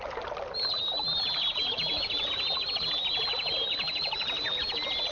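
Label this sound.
bird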